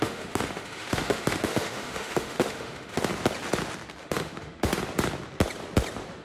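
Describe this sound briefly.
Fireworks going off all around: a dense barrage of overlapping bangs and crackles from shells and firecrackers, one after another.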